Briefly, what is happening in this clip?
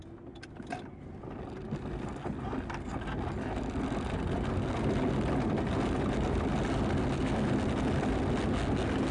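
Renault Supercinco Campus engine heard from inside the cabin as the car pulls away under acceleration.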